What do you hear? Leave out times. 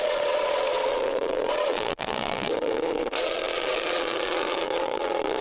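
Nickel Plate Road 765, a 2-8-4 Berkshire steam locomotive, blowing its chime whistle as it passes close by: a short blast, two long blasts.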